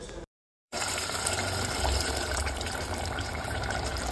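Steady liquid noise from a pressure cooker of chicken masala gravy on the stove, over a low hum, after a brief gap of silence about half a second in.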